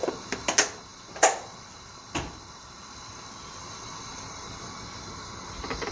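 Light knocks and clinks of kitchen things being handled: about four in the first two and a half seconds, then a faint steady hiss, with a couple more clicks near the end.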